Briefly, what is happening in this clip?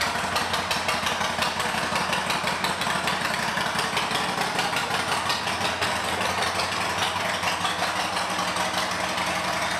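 A 2007 Harley-Davidson Sportster 1200 Nightster's air-cooled V-twin is started: a short steady whir.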